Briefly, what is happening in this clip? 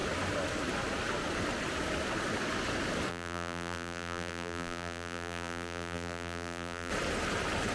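Steady rush of flowing river water, an even unbroken noise.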